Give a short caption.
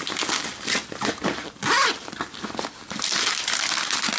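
Crinkling and rustling of plastic candy packets and paper as hands pack them into a handbag, coming in bursts.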